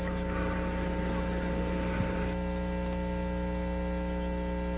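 Steady electrical mains hum: a low, even buzz with a stack of steady overtones and a faint hiss over it, carried on the audio track of an old videotaped race broadcast.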